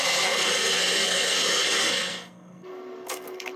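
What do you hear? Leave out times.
Electric food chopper's motor running, blending ricotta, cream cheese, sugar and eggs into a smooth cheesecake batter.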